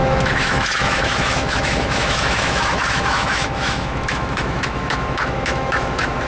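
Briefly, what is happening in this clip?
Concrete mixer truck running with its engine held at a steady raised speed, its pitch stepping up and down a few times.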